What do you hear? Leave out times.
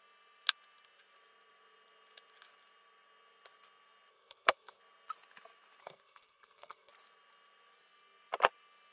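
Sharp, scattered clicks and snaps of a wire stripper working on thin low-voltage wires.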